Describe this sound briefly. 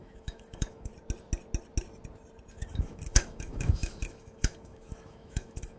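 Spoon stirring flour into beef broth in a small ceramic bowl to make a thickening slurry.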